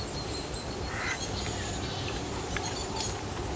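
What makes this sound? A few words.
pond ambience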